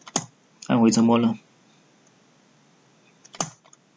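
Computer keyboard keystrokes: a quick cluster of key presses at the start and one sharp press near the end, as Enter is pressed to accept the blank MySQL root-password prompt. A brief voiced sound comes about a second in.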